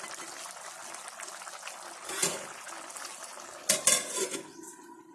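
Chicken curry simmering and bubbling in an aluminium pot, with metal clanks about two and a half and four seconds in as the lid is put on the pot. After the lid goes on, the bubbling hiss turns duller.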